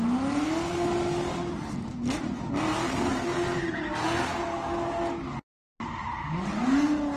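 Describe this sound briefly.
A car doing donuts: the engine revs up and down again and again.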